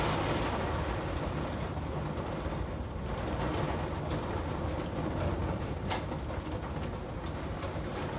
koeln, rain in cullis - koeln, hail on roof-light
hail during a thunderstorm.
recorded june 22nd, 2008.
project: "hasenbrot - a private sound diary"
Cologne, Germany